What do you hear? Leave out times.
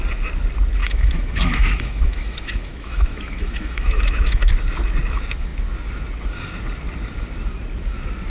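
Water sloshing and lapping against a small boat's hull, with a low wind rumble on the microphone.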